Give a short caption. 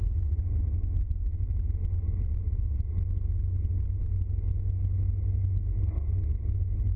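Steady low rumble of a van's engine and tyres, heard from inside the cab while it drives along a wet road.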